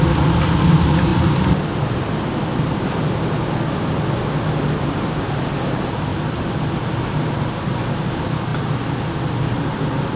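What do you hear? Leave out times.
Minced garlic sizzling as it deep-fries in a wok of hot oil over a gas burner, a steady hiss over a low hum.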